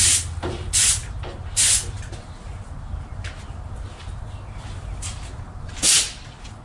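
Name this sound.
spray paint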